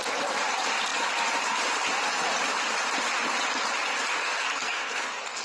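Theatre audience applauding: steady clapping that dies down near the end.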